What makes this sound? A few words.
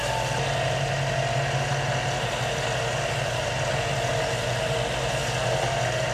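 belt sander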